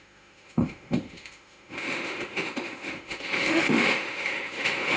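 A couple of dull knocks against a cardboard box, then steady crinkling and rustling as white packing wrap is pulled out of the box, with a sharp knock about four seconds in.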